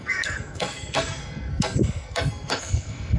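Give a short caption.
Metal-on-metal tapping: a pin punch struck about a dozen times with the jaws of locking pliers (vise grips) used as a hammer, working on the aluminium end fitting of a sailboat's whisker pole.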